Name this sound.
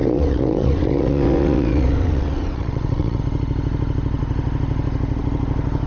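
motorcycle engine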